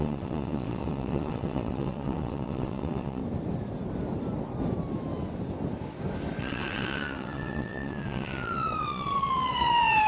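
An emergency vehicle's siren passing, its pitch sliding steadily down over a couple of seconds. It is loudest just before it jumps back up and fades near the end. Steady road and wind noise from the moving car runs underneath.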